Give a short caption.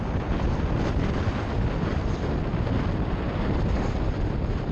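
Wind buffeting the microphone of a moving rider: a loud, steady rush with a deep rumble underneath.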